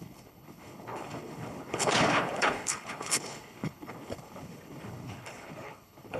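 A quick cluster of sharp knocks or bangs a little over one and a half seconds in, the loudest sound, followed by faint shuffling and handling noise.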